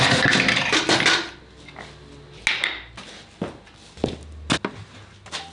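Objects being handled and moved in a metal workshop: a rustling, scraping stretch lasting about a second and a half, then several separate sharp knocks and clunks.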